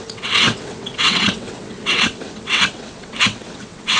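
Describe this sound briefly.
Craft knife shaving the wood of a Holbein soft white pencil by hand.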